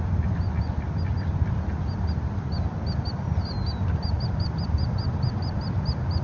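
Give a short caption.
Small birds chirping.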